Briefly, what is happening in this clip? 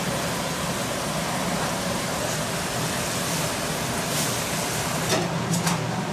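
Steady low hum of kitchen machinery under a broad hiss, with a few light clicks.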